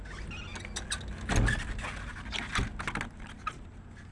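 A run of short knocks and clicks. The loudest is a dull thump about one and a half seconds in, with another sharp knock near three seconds.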